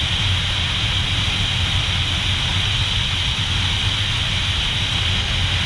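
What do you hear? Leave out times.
Motorcycle riding along at road speed: the engine runs steadily under a heavy rush of wind on the mic.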